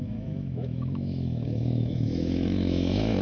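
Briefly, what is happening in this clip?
Motocross bike engine running at idle.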